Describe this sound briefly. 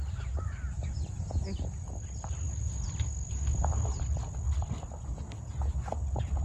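Racehorse walking on a dirt training track.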